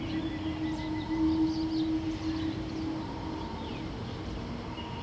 Vocal exercises test
Zoom H2n MS+XY